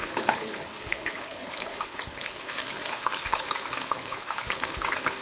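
Butterbur-sprout tempura deep-frying in a small pan of oil: an even bubbling with many scattered crackles and pops. The oil has cooled from too much going in at once, so it is not yet frying crisp.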